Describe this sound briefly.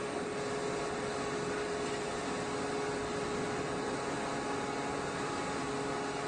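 Large hydraulic forging press running through a slow pressing stroke. It makes a steady droning whine with a few fixed tones, as from its hydraulic pump and motors, holding at an even level throughout.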